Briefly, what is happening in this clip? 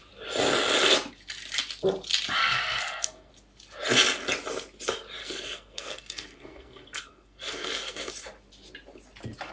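Close-up eating sounds of spicy marinated fertilised eggs (balut): gloved hands lifting the eggs out of the sauce and peeling them, with wet squishing and chewing.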